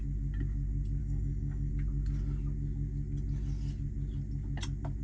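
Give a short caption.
Chopsticks and a spoon clicking against stainless steel bowls and a plate while eating.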